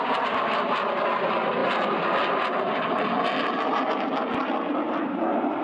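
A MiG-29 Fulcrum's twin RD-33 turbofan jet engines during a display flight: a loud, steady rushing jet noise with a faint crackle.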